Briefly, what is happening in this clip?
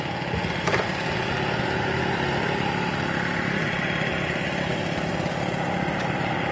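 Engine of a radio-controlled Aquastar model floatplane running steadily at speed as the plane skims across the water on its floats.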